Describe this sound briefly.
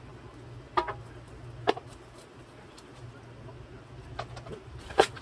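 Irregular light taps and crinkles from a disposable aluminum foil pan as onion rings and pepper strips are pulled apart and dropped onto the fish, over a steady low hum.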